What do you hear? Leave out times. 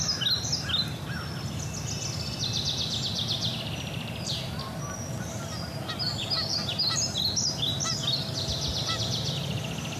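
Wild birds calling.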